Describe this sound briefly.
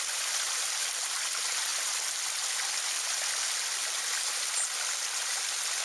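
Small garden waterfall steadily splashing and trickling over stacked rocks into a pond.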